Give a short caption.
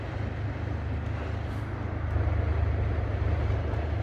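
Diesel engines of a Rhine container pushed convoy running as it passes.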